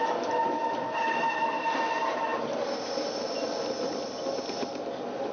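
Metre-gauge electric train running through a curve, heard from inside: the wheels squeal against the rails over the rumble of the running gear, and a thinner, higher squeal joins about three seconds in and drops away near the end.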